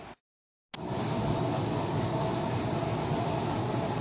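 Treadmill running: a steady motor whine over the rumble of the moving belt, starting abruptly with a click about a second in.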